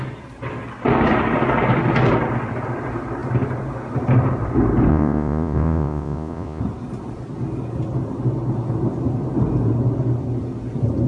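A sudden thunderclap about a second in, with a second sharp crack a second later. It is followed by long rumbling thunder that slowly fades.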